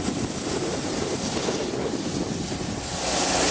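Steam hissing from the standing Pere Marquette 1225, a 2-8-4 Berkshire steam locomotive. The hiss drops away just after the start and returns near the end, over a low rumble of wind on the microphone.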